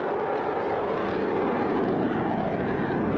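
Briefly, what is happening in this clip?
Jet engine noise from a US Navy Blue Angels F/A-18 Hornet, with its twin turbofans, flying overhead.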